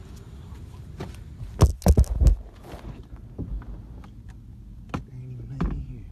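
Phone handling noise: a quick run of loud knocks and rubs about one and a half seconds in, then scattered faint clicks and one softer knock near the end.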